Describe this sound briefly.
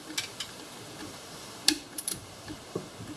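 A socket ratchet wrench clicking in short runs while loosening the water pump bolts, with tools and sockets clinking against metal now and then.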